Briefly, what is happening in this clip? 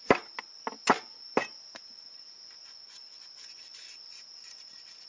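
A steady, high-pitched insect drone runs throughout.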